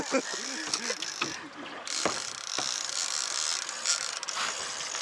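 A heavy fishing reel being cranked, its gears whirring and clicking as line is reeled in, with a brief pause in the middle and a couple of knocks. The reeling is the "reel down" stroke of snagging spoonbill, taking up line between upward pulls of the rod.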